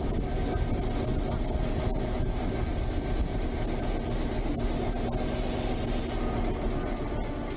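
EMD GP7u diesel-electric locomotive's engine running steadily at idle, a low rumble with a steady drone. A high hiss over it stops about two-thirds of the way through, and the sound fades out near the end.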